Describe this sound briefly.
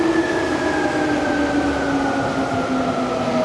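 Seibu 6000-series electric train pulling into a station, its wheels rumbling on the rails while the whine of its inverter-driven traction motors falls steadily in pitch as the train brakes.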